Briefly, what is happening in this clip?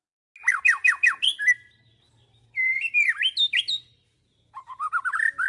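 White-rumped shama (murai batu) singing loud, varied phrases of rapid repeated notes and trills, broken by short pauses.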